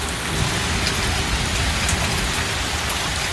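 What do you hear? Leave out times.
Heavy rain falling steadily on a wet street and pavement.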